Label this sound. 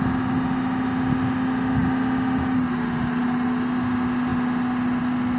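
dump truck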